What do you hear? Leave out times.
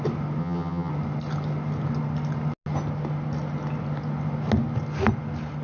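Wet chewing and mouth sounds of someone eating rice and fried fish by hand, coming in short clusters, over a steady low hum.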